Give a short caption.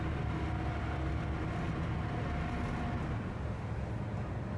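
Steady low rumble of a passenger boat under way, its engines running, with wind buffeting the microphone on the open deck.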